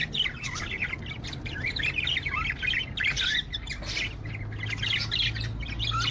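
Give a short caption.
Budgerigars chattering and warbling: a dense, continuous stream of rapid chirps and squawks with no pause.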